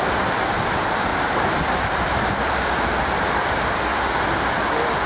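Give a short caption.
Steady rush of water pouring down the granite walls of a 9/11 Memorial reflecting pool, a constant even roar of falling water.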